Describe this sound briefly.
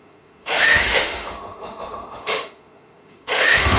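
Crickets chirring faintly in a thin steady high tone. Noisy rushes break in over them.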